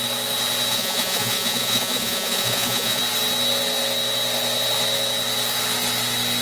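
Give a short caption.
Bosch GET 75-150 eccentric sander with a mesh sanding disc running steadily against a pine board, a constant high whine over the motor's hum.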